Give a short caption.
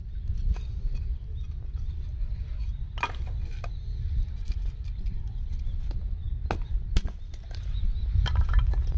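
Small hatchet chopping and splitting a stick of firewood into kindling: sharp, irregular wooden knocks, some in quick runs, with pauses between.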